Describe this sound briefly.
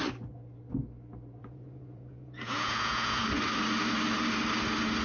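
Power drill spinning a hole saw through a plastic bucket lid, cutting the hole for a half-inch bulkhead. It runs in stop-start bursts.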